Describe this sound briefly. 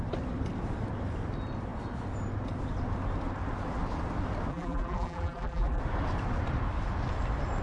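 Steady low rumble of outdoor noise: wind on the microphone mixed with road traffic.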